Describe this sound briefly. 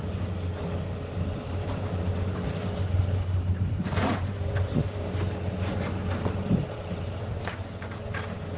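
John Deere hydraulic excavator's diesel engine running steadily while the machine tears at a brick building, with scattered cracks and clatters of breaking and falling debris.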